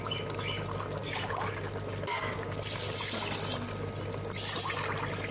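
Water poured by the glassful from a steel tumbler into a large aluminium pot of chicken and vegetable broth, splashing into the liquid in several pours, with one sharp knock about two seconds in.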